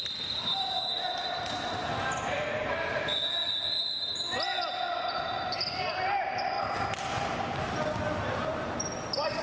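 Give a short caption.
Basketball game sounds in a reverberant gym: a basketball bouncing on the hardwood court under a steady wash of players' indistinct voices.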